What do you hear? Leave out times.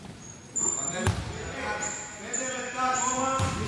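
A basketball bouncing on a hardwood gym floor.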